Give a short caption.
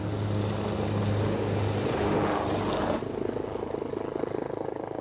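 Firefighting helicopters hovering low, rotor and engine running steadily, with a deep hum under a rushing hiss.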